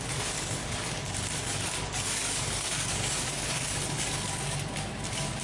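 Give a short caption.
Thin plastic bag crinkling and rustling as gloved hands open and handle it.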